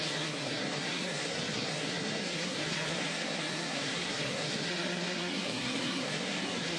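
Semi-hermetic refrigeration compressors running on a parallel rack, a steady machine drone with a constant low hum.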